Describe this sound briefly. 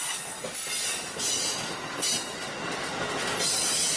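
A train going by with its wheels squealing throughout.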